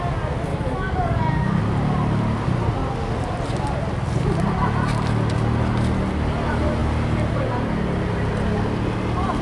本福村, Hsiao Liouciou Island - Waves and tides
Waves and tides, Birds singing
Zoom H2n MS+XY